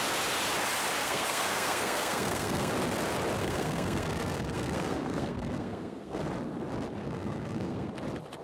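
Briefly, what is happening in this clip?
Wind rushing over the camera microphone during tandem skydiving freefall, a loud steady rush.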